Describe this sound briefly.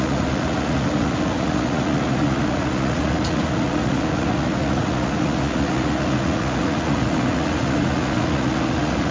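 Fire trucks' diesel engines running steadily: a loud, even drone with a constant low hum.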